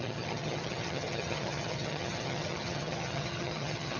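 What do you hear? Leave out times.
Cotton candy machine running up to speed, a loud steady whir with a low hum, while its spinner head throws out pink sugar floss.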